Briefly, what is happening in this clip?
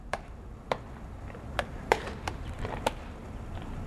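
Baseballs smacking into leather gloves during a game of catch: about a dozen sharp, irregular pops.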